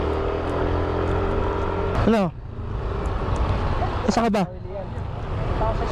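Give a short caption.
Motor scooter riding through city traffic: a steady engine and road rumble with wind on the microphone.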